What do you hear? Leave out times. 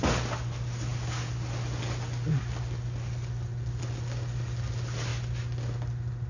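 Steady low hum under faint rustling.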